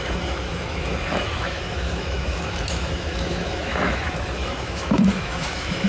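Pool Blaster Fusion PV10 battery-powered handheld pool vacuum running underwater as it is pushed along the pool floor on a pole: a low, steady hum. A dull knock about four and a half seconds in is the loudest sound.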